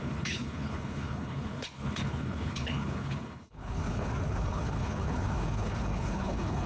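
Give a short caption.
Scattered sledgehammer and hammer blows on steel bars, with sharp metal clinks, over a steady low hum. The sound breaks off abruptly several times.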